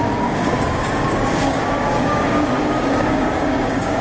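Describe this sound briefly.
Tatra T6A5 tram running, heard from inside the passenger saloon.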